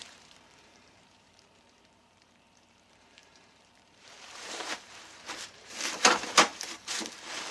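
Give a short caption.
Plastic bubble wrap being handled and pulled around a metal chassis panel: uneven bursts of crinkling and rustling.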